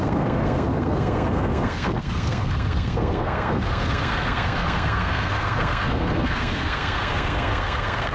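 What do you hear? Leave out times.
Wind rushing over the microphone of a skier's point-of-view camera during a fast run, over the scrape and hiss of Line skis carving on hard-packed groomed snow.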